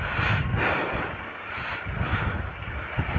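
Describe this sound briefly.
Hero XPulse 200 4V's single-cylinder engine running as the motorcycle rolls slowly in close traffic, heard as a steady engine noise with an uneven low rumble.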